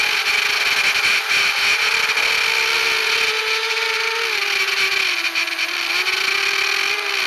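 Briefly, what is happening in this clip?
Racing quadcopter's electric motors and propellers whining, heard close from the onboard camera.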